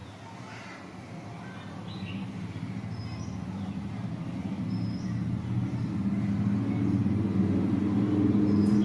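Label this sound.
vehicle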